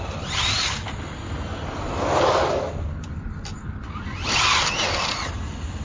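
Traxxas Rustler VXL RC stadium truck's brushless electric motor whining in three bursts of acceleration, with tyre noise on asphalt: a high whine that rises about half a second in, a lower rush near the middle, and a wavering whine about four and a half seconds in.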